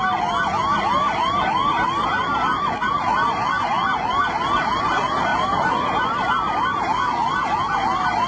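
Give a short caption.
Several emergency-vehicle sirens sounding at once.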